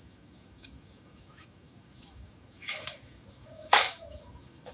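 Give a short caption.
Crickets chirring in a steady, continuous high-pitched trill.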